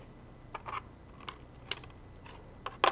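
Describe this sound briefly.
Scattered light taps, clicks and rustles of hands at work: raw chicken drumsticks being rolled in a bowl of dry rub and set down on parchment paper.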